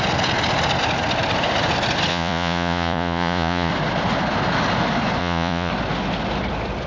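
Diesel locomotive running steadily as it hauls a train past, a continuous low engine note under dense noise, cutting off abruptly near the end.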